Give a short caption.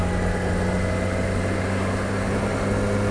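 Motorcycle engine running at a steady cruise, heard with wind and road noise from a helmet-mounted camera.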